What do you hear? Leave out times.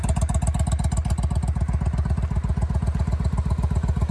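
Honda Steed 400 Springer's V-twin engine idling steadily, a loud, even exhaust beat with no revving.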